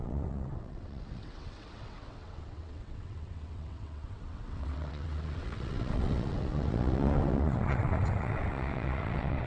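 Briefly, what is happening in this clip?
Car driving along a road, with wind rushing and buffeting over the camera's microphone under the road and engine noise.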